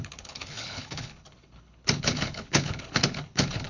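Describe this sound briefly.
Remington Noiseless Model 7 portable typewriter being typed on quickly: a fast run of key strokes from its noiseless type action, which is less clacky than a standard typewriter.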